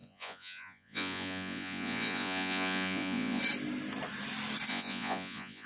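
A few light metallic clinks and knocks as the steel halves of a paper-plate cutting die are handled and turned over on a workbench, over a low steady hum. The first second is almost silent.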